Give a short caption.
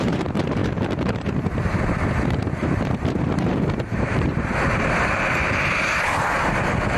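Car driving, heard from inside: steady rumble of road and engine noise with wind rushing over the microphone.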